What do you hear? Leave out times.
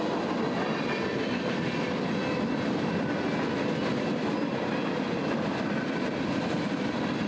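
Freight train cars rolling past: a steady rumble and clatter of wheels on rail, with several steady whining tones over it.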